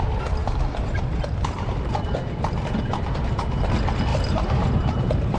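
Horse's hooves clip-clopping on stone paving at a steady walk as it pulls a tourist carriage, with a steady low rumble underneath.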